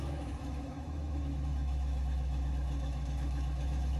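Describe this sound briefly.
Chevrolet K10's 350 small-block V8 running steadily, the truck lifted.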